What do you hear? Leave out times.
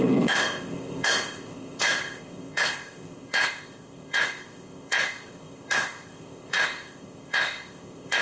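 Hand hammer striking a red-hot steel cleaver blank on an anvil.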